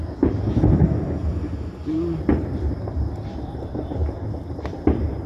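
Fireworks going off out of sight, several sharp bangs with rumbling echoes, the loudest cluster about half a second in.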